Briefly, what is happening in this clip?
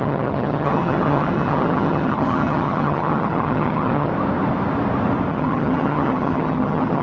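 Emergency vehicle siren over steady city noise.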